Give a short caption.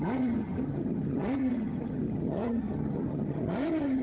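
Sport-bike engines, among them a green Kawasaki Ninja's, being revved hard again and again.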